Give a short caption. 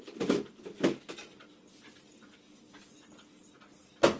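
Mini stepper being pedalled.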